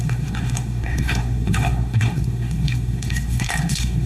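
Fingers squishing and pulling runny slime made with Suave Kids in a plastic bowl: irregular wet, sticky clicks and squelches, with a quick cluster near the end.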